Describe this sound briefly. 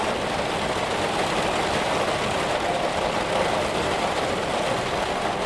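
Heavy rain falling on leaves and trees, a steady, even hiss.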